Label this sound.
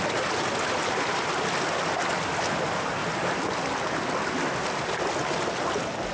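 waves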